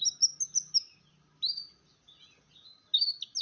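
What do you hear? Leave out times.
Domestic canary singing.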